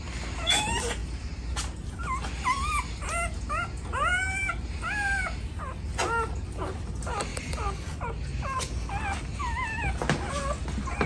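Dog whimpering: many short, high-pitched whines that rise and fall, coming in clusters, over a low steady hum.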